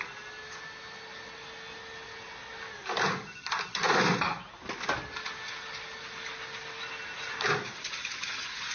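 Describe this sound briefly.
A homemade chain-reaction machine running through its steps: a steady hum with several loud clattering hits and swishes from its swinging lever and moving parts.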